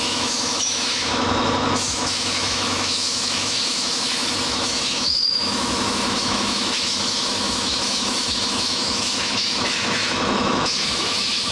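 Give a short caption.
Steady, loud machine noise with a constant hum running throughout.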